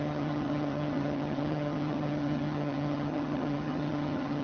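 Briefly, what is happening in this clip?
Desktop computer's cooling fan running with a steady hum.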